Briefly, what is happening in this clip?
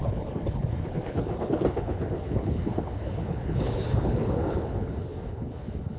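NJ Transit commuter train of Multilevel coaches passing close by.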